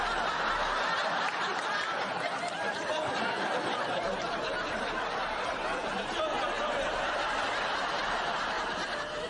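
Studio audience laughing: a sustained wave of laughter from many people that breaks out suddenly and dies down near the end.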